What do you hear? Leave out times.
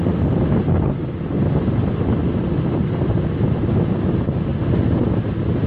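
Wind buffeting the microphone of a moving motorcycle, with the motorcycle's engine running steadily underneath.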